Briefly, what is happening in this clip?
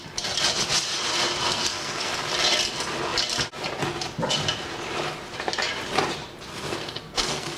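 A spoon stirring pretzel sticks, O-shaped cereal and M&M's through melted white candy coating in a large metal pot. The dry pieces rustle and crunch continuously, with frequent scrapes and clicks of the spoon against the pot.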